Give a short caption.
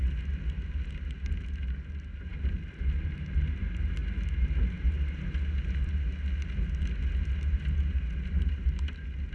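Steady low rumble of a car driving on wet streets, picked up by a camera mounted on the hood, with scattered small ticks of raindrops striking the camera.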